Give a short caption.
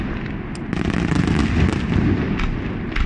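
Aerial fireworks display.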